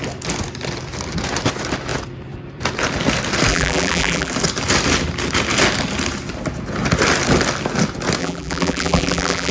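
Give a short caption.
Green plastic mailer bag crinkling and tearing as it is cut open and a cardboard box is worked out of it, in a long run of rustling bursts.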